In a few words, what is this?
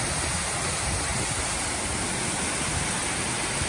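waterfall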